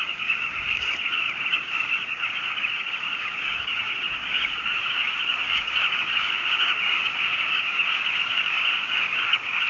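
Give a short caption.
A large nesting colony of carmine bee-eaters calling all at once.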